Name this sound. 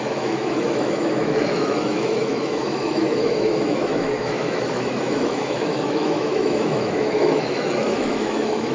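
vacuum cleaner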